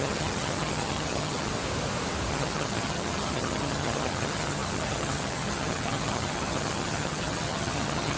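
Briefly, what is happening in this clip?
Rushing water of a waterfall cascading over rocks.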